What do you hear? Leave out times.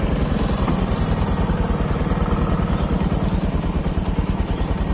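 Motorcycle engine idling steadily.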